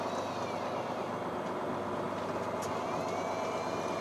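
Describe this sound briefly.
A fishing boat's engine runs steadily, a dense drone with several held tones.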